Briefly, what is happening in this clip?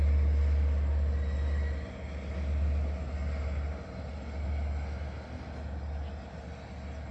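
LIRR DE30AC diesel locomotive passing at the rear of a train of bilevel coaches.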